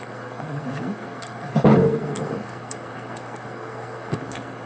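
One loud knock about two seconds in, with a few faint clicks around it.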